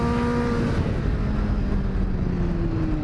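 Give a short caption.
Kawasaki Z900 inline-four motorcycle engine heard from the rider's seat over wind rush.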